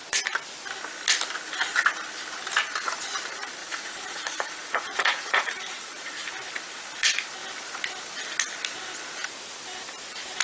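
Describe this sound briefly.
Fine pointed parchment-craft scissors snipping through parchment paper while cutting out a pierced pattern.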